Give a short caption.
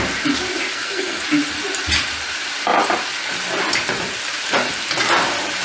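Chicken pieces and sliced onions sizzling steadily in butter and oil in a pot, stirred with a wooden spatula that knocks and scrapes against the pot now and then.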